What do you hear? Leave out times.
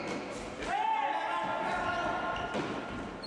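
Sounds of an indoor floorball game echoing in a large sports hall: players' shouts and calls scattered throughout, with frequent sharp knocks of sticks and the plastic ball against the wooden floor.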